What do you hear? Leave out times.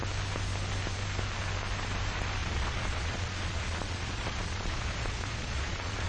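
Steady hiss and low hum from an old film's optical soundtrack, with scattered faint crackles.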